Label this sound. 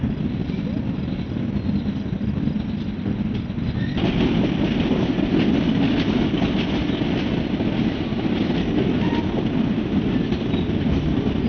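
freight train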